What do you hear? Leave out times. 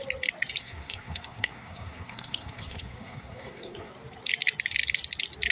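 Water pouring from a pipe outlet on a brick wall and splashing into a puddle on the sidewalk.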